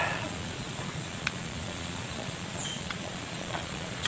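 Mouth sounds of eating a green lime slice: a short, noisy mouth sound right at the start, the loudest thing here, a few faint clicks, and another short mouth sound near the end.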